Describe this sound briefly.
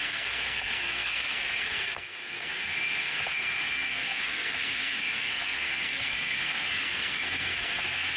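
Tiered fountain's water pouring and splashing into its basin, a steady loud hiss.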